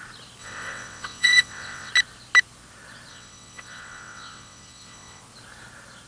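Syma X5C quadcopter's handheld transmitter beeping: one longer beep about a second in, then two short ones, the start-up and binding tones before flight.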